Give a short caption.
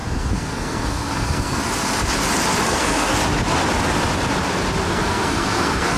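Heavy rain hissing, with wind buffeting the microphone in a low fluttering rumble.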